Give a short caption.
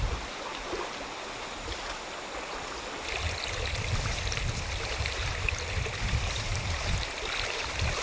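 A river's flowing water hissing and rushing, with gusts of wind buffeting the microphone now and then. In the latter part, short crackling rustles of tall grass being pushed aside.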